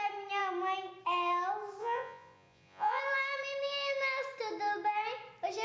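A young girl singing in a high voice: three phrases with long held notes that slide downward in pitch, the longest held through the second half.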